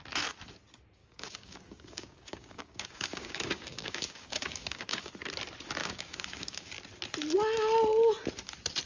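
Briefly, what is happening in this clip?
Gift-wrapping paper crinkling and tearing in irregular crackles as a present is unwrapped by hand.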